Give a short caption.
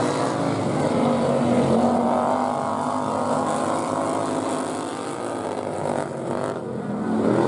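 Several racing lawn mowers' small engines running hard, their pitch rising and falling as they lap.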